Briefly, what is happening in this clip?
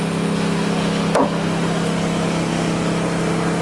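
Construction work on lumber: a steady machine drone runs throughout, with about ten sharp knocks of tools striking wood at irregular intervals.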